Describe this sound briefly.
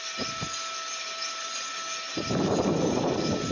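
Coffee beans tumbling in the rotating drum of a Cormorant CR600 gas roaster just after charging, with the burner off. The sound is a steady rushing rattle over the even hum of the drum motor and exhaust fan.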